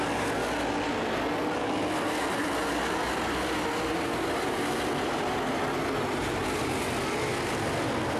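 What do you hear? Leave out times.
Several dirt late model stock cars racing around the track, their V8 engines running hard in a steady, loud, continuous din.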